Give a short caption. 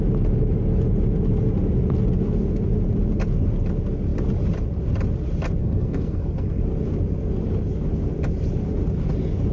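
Car driving slowly over a sandy forest dirt track, heard from inside: a steady low rumble of engine and tyres.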